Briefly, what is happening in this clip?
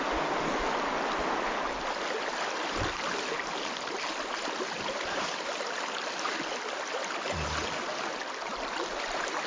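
Shallow river riffle running fast over a stony bed: a steady rush of water.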